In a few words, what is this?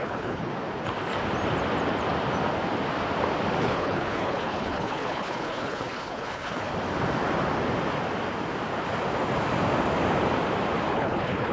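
surf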